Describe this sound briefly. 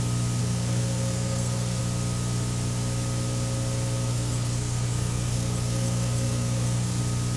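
Steady electrical mains hum with an even hiss over it, the background noise of an old analog video recording; no other sound stands out.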